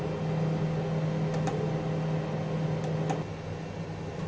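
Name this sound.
clicks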